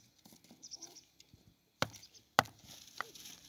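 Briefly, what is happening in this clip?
Wood being chopped.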